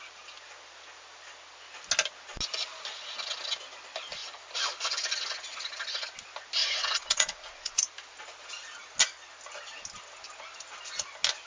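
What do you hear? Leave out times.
Small-scale metalwork by hand, sped up fourfold: a needle file scraping a small metal part, with scattered sharp clicks of tools being picked up and set down.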